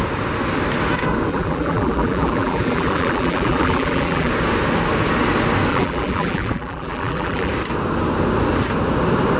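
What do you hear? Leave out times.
Metro train approaching along an elevated track, its rumble growing steadily louder, over city traffic noise.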